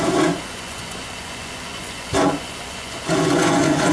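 Handling noise from a plastic Rainbow Loom on a wooden tabletop. There is a soft rub near the start, a single sharp knock a little past halfway, and a longer scraping rub near the end.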